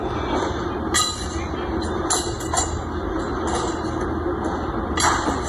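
Steady factory machinery drone with a low hum, broken by a few short clinks and clatters of items being handled at a workbench.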